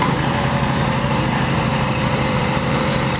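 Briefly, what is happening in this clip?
Small engine of a compressed earth block machine running steadily under load, with a steady whine over its hum.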